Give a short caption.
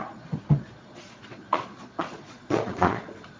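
Scattered short knocks and clatter of kitchen things being handled, about ten separate sounds over a quiet background.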